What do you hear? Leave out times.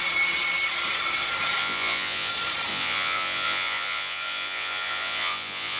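Freight train's covered hopper cars rolling past, a steady rush of steel wheels on rail with thin steady whining tones over it.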